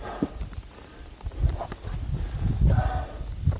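Climber scrambling up rock: heavy breathing in gusts, with wind buffeting the microphone and a few light knocks and scrapes of hands and boots on the rock.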